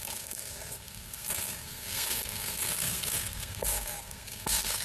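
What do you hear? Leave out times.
Axe chopping branches off the trunk of a felled tree.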